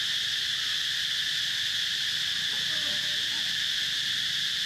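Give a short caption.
Steady chorus of insects: a continuous high buzzing drone that holds the same level and pitch without a break.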